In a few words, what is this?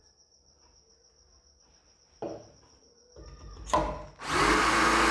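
cordless drill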